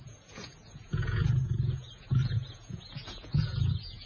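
Deep, low grunting calls from a large animal: three short grunts spaced a second or so apart.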